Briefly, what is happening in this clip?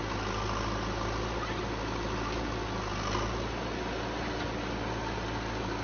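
JCB backhoe loader's diesel engine running steadily while it works, a constant low drone.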